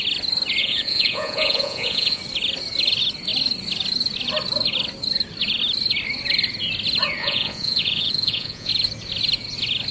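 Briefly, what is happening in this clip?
Insects chirping in a fast, even rhythm.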